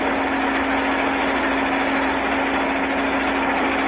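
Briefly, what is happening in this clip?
Motorboat engine running steadily: a constant hum under a loud, even rushing noise.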